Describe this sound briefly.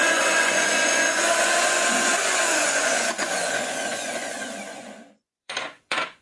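Drill press running and boring a centre hole through a plywood disc: a steady machine whine that dips slightly under load.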